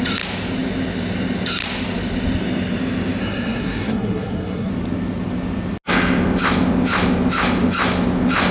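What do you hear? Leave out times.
Pulsed TIG cold welding machine firing arc pulses. First come a few separate sharp zaps as single tack points are laid.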